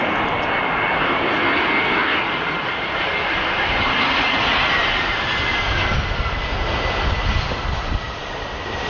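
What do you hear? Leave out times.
Airbus A320's CFM56 jet engines on final approach: a thin high whine over loud jet noise, slowly dropping in pitch.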